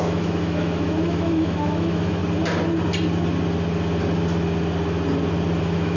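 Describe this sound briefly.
Automatic roti-making machine with an electric motor, running with a steady hum, with a few light clicks over it.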